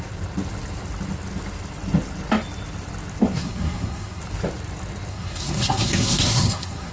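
Green chilli gravy simmering in a pan, bubbling with a few sharp pops. About five and a half seconds in, a louder hissing rush lasts about a second.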